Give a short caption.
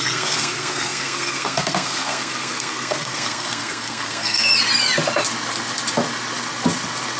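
Moringa leaves being tossed by the handful into a wok of cooking fish: soft rustling and scattered light pattering clicks over a steady low hiss.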